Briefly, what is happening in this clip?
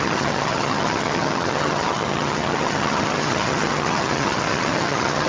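Steady rushing of a small mountain creek's flowing water.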